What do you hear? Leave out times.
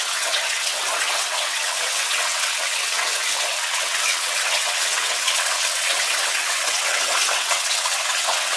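Steady patter of meltwater dripping from icicles along a rock overhang, many small drops like light rain.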